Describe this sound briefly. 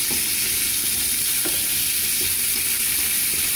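Chicken pieces searing in butter in a frying pan, sizzling steadily, with a few light knocks of metal tongs against the pan as the pieces are turned to brown the other side.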